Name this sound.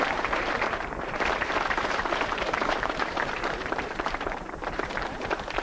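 applause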